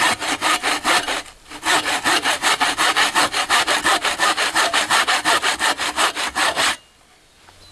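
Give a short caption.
Hand saw cutting through a wooden pole in steady, even back-and-forth strokes.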